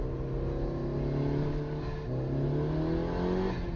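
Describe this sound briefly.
Mitsubishi Lancer Evolution VIII GSR's turbocharged 2.0-litre four-cylinder, rated at 380 hp, heard from inside the cabin as it accelerates hard. The revs climb and drop again and again at each gear change.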